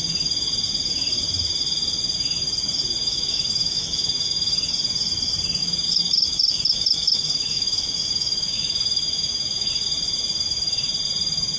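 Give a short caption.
Tropical forest night chorus of insects and frogs. A steady high-pitched trill runs with a faint regular ticking.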